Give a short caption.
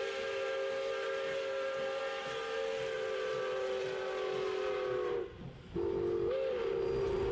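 Pere Marquette 1225 steam locomotive's whistle blowing, several tones sounding together.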